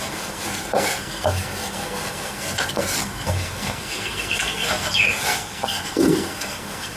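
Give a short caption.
Wooden rolling pin rolling out chapati dough on a round wooden board: faint rubbing with a few irregular light knocks of the pin against the board.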